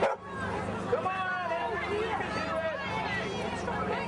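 A dog barking, with a run of pitched calls between about one and three seconds in, over crowd chatter.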